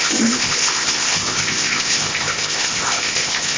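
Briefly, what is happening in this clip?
Running water, a steady, unbroken rush.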